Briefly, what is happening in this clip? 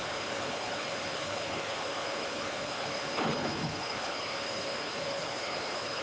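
Hoover bagless cyclonic vacuum cleaner running steadily with its air intake being clogged and partly freed, so its suction swings between high and lower.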